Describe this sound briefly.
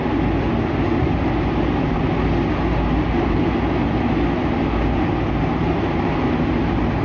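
A steady mechanical hum and whir, unchanging throughout.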